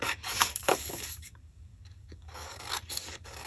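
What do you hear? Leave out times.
Paper being trimmed: white border strips cut off a sheet of lace-patterned paper. Short snips and paper rubbing come in an irregular run.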